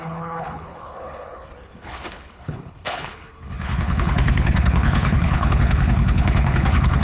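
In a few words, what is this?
tractor engine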